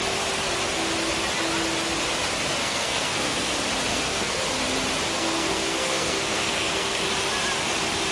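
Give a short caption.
Steady rushing of water pouring over a stepped cascade below a small waterfall, an even hiss that holds at one level throughout.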